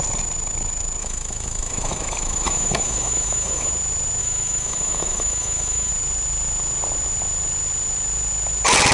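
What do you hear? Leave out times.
Low rustle of wind and handling noise on the camera microphone with a faint steady high whine.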